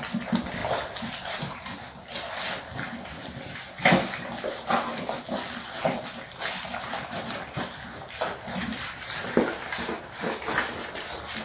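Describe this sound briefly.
Litter of Llewellin setter puppies feeding from a stainless steel pan: busy lapping and chewing, with scattered sharp clicks of mouths and paws against the metal and the odd short whimper.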